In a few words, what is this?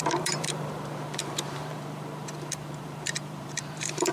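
battery clamp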